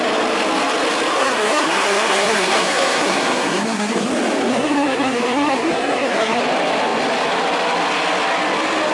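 A pack of winged sprint cars racing around a dirt oval, many engines running hard together in a loud, steady din.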